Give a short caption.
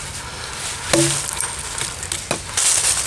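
Small axe chopping into a green stick resting on a log.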